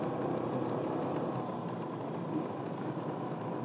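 A motor vehicle running steadily at low speed, a constant engine hum under an even rush of road and air noise.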